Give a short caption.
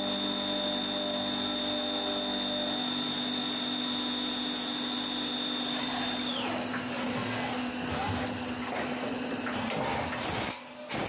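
Spindle of a five-axis vertical machining centre running with a steady high whine and hum while milling a lathe cutting tool.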